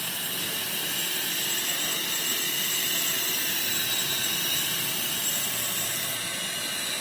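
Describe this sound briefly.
Ultrasonic CNC spindle running while cutting quartz crystal: a steady high-pitched hiss with thin whining tones.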